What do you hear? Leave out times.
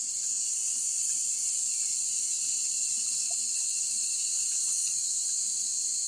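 Steady high-pitched chorus of night insects at a tropical riverbank.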